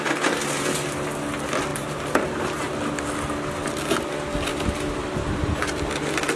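Shattered tempered car-window glass crackling and crunching as a gloved hand presses on it and breaks it away from the frame: a string of irregular small cracks and crunches over a steady background hum.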